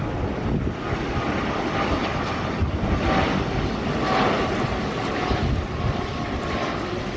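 Cathay Pacific Airbus A330-300 on final approach with gear down, its Rolls-Royce Trent 700 turbofans running at approach power. A steady, dense engine rumble carries a faint whine above it.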